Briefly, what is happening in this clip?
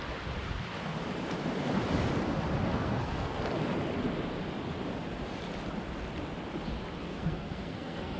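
Wind buffeting the microphone over waves washing against a concrete break wall.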